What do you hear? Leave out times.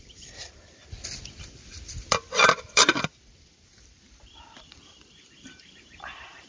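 Aluminium pot lid being set onto a metal cooking pot.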